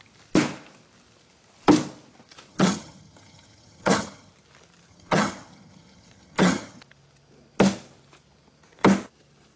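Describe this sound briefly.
A blade chopping into a tree branch.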